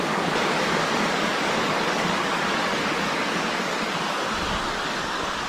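Hungarian Falls, a tall waterfall, rushing steadily, its sound easing slightly toward the end.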